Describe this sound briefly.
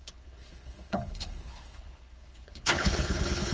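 Rebuilt electric starter of an MTZ-80 tractor cranking the petrol starting engine with its fuel still shut off.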